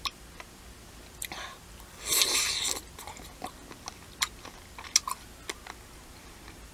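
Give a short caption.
Crunchy Polish dill pickle spear being bitten and chewed, close up: sharp crisp crunches scattered through.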